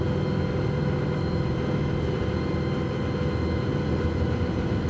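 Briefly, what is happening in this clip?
Alexander Dennis Enviro 200 single-deck bus heard from inside the passenger saloon while driving at road speed: a steady engine drone with a low rumble of tyres on the road.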